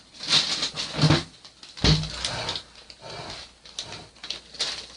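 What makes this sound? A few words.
plastic wrapper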